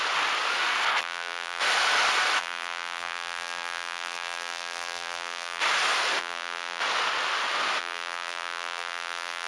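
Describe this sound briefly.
Electric motor and propeller of a Bixler foam RC plane whining in flight, heard from its onboard camera, under heavy wind rush. The whine shifts up and down in pitch several times as the throttle changes.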